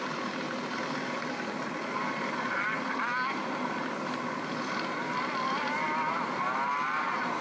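Engines of two Polaris RZR side-by-sides, a turbocharged RZR 800 and a stock RZR 900, both parallel-twins, running hard up a sand dune. They are heard from far off as a steady drone, with wavering higher tones rising over it about two and a half seconds in and again around six and a half seconds in.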